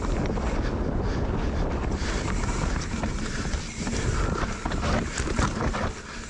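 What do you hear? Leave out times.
Mountain bike rolling fast down a dirt singletrack, heard through a bike-mounted camera: wind buffeting the microphone over the rumble of tyres on dirt and a steady clatter of knocks from the bike over roots and rocks.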